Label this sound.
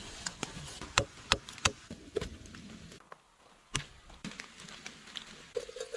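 taps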